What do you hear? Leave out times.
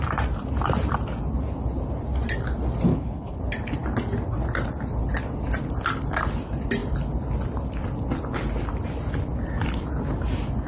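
Tibetan mastiff puppies play-biting and mouthing at their mother, giving scattered small snaps and clicks over a low steady background.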